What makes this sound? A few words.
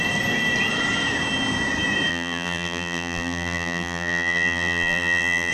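crowd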